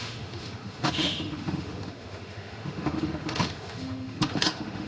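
Hand-lever cast-iron citrus juice press squeezing sweet lime halves: a handful of sharp metal clanks and knocks as the fruit is set in the press cup and the lever is worked. The loudest comes near the start, and one about a second in rings briefly.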